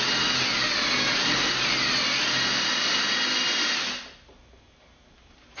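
Power drill boring a 5/16-inch hole through a car's rear spoiler, enlarging a pilot hole in steps so the bit grabs less. The motor runs for about four seconds, its whine dipping and recovering as the bit bites, then starts again for a second run near the end.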